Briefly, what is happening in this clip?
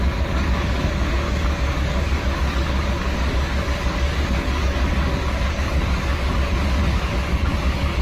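A Scania fire pumper's diesel engine idling: a steady low drone with a faint steady whine above it.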